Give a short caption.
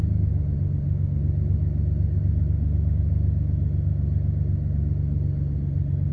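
Ford 4.9-litre (300 ci) fuel-injected inline-six breathing through true dual exhaust with Flowmaster 40 Series mufflers and no catalytic converters. The starter cranks briefly.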